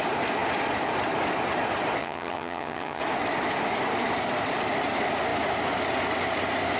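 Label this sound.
diesel locomotive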